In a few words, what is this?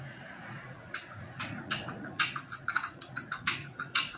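clicking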